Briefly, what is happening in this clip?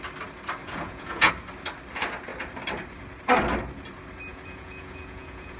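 Repeated metal clanks and knocks as steel shipping-container doors are unlatched and swung open and an aluminium checker-plate ramp is set down. A steady low hum from an idling truck runs underneath.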